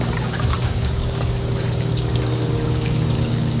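Water trickling and lapping in a fish pool, over a steady low hum.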